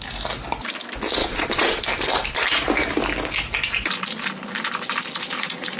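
Close-miked wet mouth sounds of a sauce-covered pickle being sucked on, bitten and chewed: irregular smacks and wet clicks.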